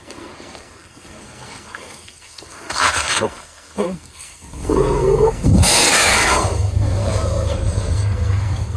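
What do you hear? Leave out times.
African elephants stripping and chewing marula tree bark: scattered sharp cracks and snaps of bark and wood, a few of them loud, over quieter crunching.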